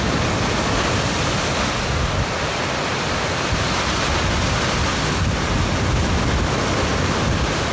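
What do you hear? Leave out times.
Sea surf breaking over shoreline rocks and washing in as foam, a steady rush of water, with wind buffeting the microphone in low gusts.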